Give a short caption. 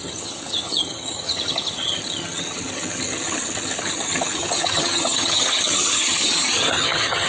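Live-steam Roundhouse Millie model locomotive running past.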